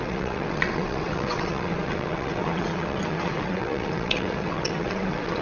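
A capuchin monkey chewing raw pumpkin: a few faint, scattered clicks over a steady low hum of room tone.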